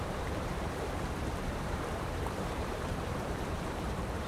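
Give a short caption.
Mountain stream rushing steadily down small rock cascades and waterfalls.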